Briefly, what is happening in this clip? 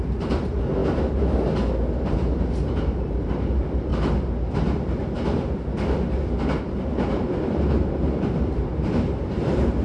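Hankyu 9000-series electric train heard from inside the car while running.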